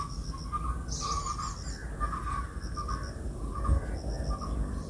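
Birds chirping faintly in the background, with short runs of high-pitched repeated pips.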